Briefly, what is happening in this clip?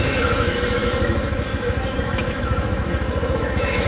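Small motorbike engine running steadily at low speed as the bike rolls along.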